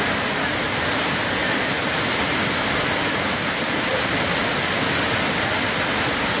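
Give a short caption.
Athirapally waterfall swollen by heavy rain: a torrent of whitewater crashing over the rocks in a loud, steady rush, with a constant high-pitched tone running over it.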